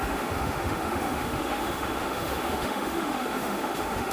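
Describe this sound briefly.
Steady low mechanical rumble, like an idling engine, with a couple of faint clicks.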